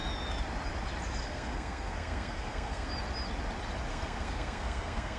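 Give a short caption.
Steady outdoor background noise: a constant low rumble under an even hiss, with faint small-bird chirps now and then.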